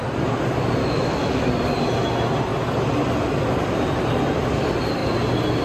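N700S Shinkansen train's steady mechanical noise at the platform: an even rush with a constant low hum and a faint high whine that comes and goes.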